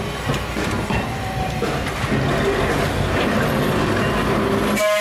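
Pacific Electric red car 418 rolling past at close range: a steady rumble of steel wheels on the rails with clicks over the rail joints, and a short high tone near the end.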